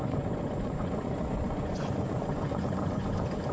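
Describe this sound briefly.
Boat motor running steadily, a low even rumble.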